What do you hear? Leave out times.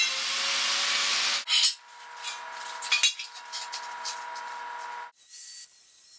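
Angle grinder cutting into a rusty steel beam with a loud, steady grinding hiss.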